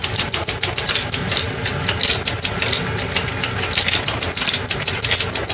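Gas hob's spark igniter clicking rapidly and evenly, about five or six clicks a second, as the burners under two frying pans are lit; the clicking stops shortly before the end.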